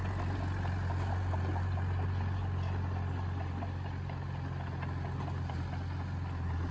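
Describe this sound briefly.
Heavy diesel engine of earthmoving machinery running steadily.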